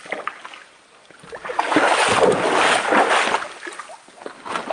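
Footsteps scuffing and crunching on the stony bank of a waterfall's plunge pool: irregular crackly steps, loudest for about a second and a half in the middle, then a few lighter ones.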